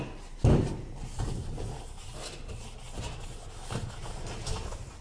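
A bare sheet-steel scooter fender being wiped and handled on a tabletop: faint cloth rubbing and light handling clicks, with one sharper knock about half a second in.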